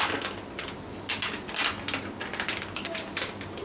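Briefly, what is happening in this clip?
A packet of instant yeast crinkling and rustling in the hands in short bursts.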